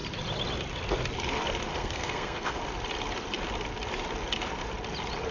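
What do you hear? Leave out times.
Steady wind and road noise of a road bike riding uphill, picked up by a body-worn action camera. Motor vehicle engines drone past several times.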